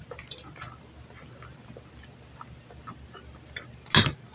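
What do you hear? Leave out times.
Eating sounds: chewing and mouth noises, with sharp clinks of a fork and spoon against a bowl scattered irregularly throughout.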